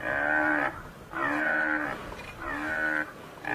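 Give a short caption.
Tamaraw (Mindoro dwarf buffalo) calling.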